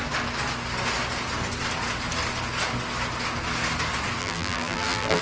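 Cordless reciprocating saw running steadily as it cuts through wood at the bottom of a framed wall opening.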